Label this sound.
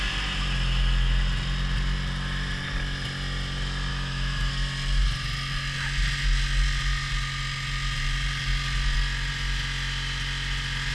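snowmobile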